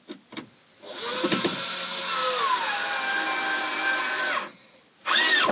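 Cordless drill driving a wood screw into a birdhouse kit, running for about three and a half seconds. Its whine drops in pitch partway through. A short, louder burst comes near the end.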